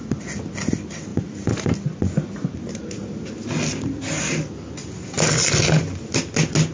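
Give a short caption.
Hands pressing and brushing gritty potting mix with white perlite-like grit around a succulent in a plastic pot.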